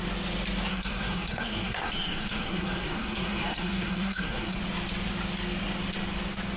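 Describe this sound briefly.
Eating sounds: small, irregular clicks and smacks of mouth and fingers as watered rice (pakhala) is scooped by hand from a steel bowl and eaten, over a steady low hum.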